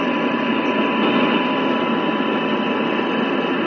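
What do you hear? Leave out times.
Receiver audio from a software-defined radio demodulating an AM test signal from a signal generator: a steady tone under loud, even hiss, with no breaks.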